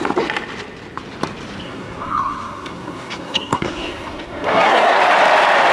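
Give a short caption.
Tennis rallies on a clay court: sharp racket strikes on the ball, with players' short voiced grunts on some shots. Bursts of crowd cheering and applause break in after points.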